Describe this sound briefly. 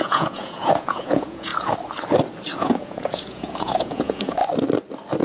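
Close-up biting and chewing of clumps of soft white frost ice, a rapid, irregular run of crisp crunches throughout.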